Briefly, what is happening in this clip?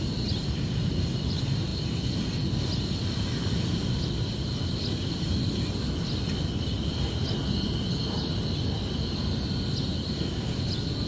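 Outdoor ambience.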